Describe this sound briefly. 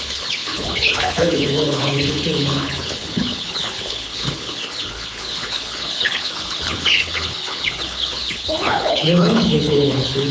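A large flock of young pullets calling continuously, a dense chorus of high-pitched peeps and clucks.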